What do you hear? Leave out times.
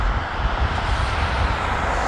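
An aircraft flying overhead.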